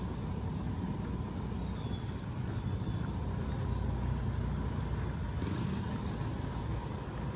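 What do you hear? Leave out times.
Wind rushing over the microphone with the road noise of a vehicle riding along a wet road.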